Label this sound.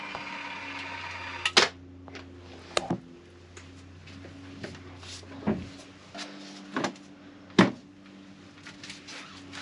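caulking gun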